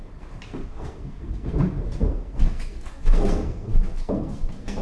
house, Ul. Vladimira Švalbe, Rovinj, Croatia - wooden stairs
12 July 2014